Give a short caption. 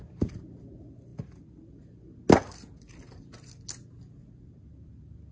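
Split firewood pieces tossed down onto a pile, landing with about five sharp wooden knocks.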